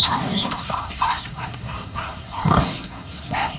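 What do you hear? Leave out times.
Domestic pig grunting in short, irregular grunts at close range.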